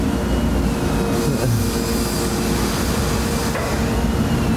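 Large industrial parts tumbler running, its trough of ceramic finishing media churning with a steady dense rattle over a low machine hum. It is deburring rifle parts.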